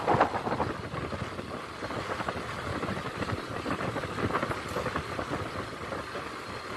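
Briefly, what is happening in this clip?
Wind buffeting the microphone of a moving motor scooter, rising and falling in gusts, over the scooter's running and road noise.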